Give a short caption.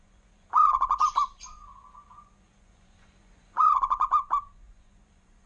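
Zebra dove (perkutut) calling.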